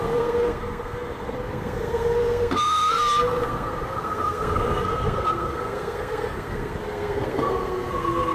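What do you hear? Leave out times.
Electric go-kart motor whining at speed from the driver's seat over the rumble of the kart on the track, the whine rising and falling in pitch with the throttle through the corners.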